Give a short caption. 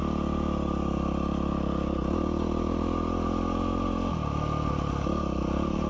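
Yamaha WR450F's single-cylinder four-stroke engine pulling along a dirt track, its revs rising and falling again and again with throttle and gear changes.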